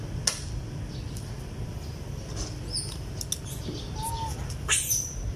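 A steady low rumble with a few sharp clicks and short, high animal chirps and squeaks scattered through it, one clear chirp about four seconds in.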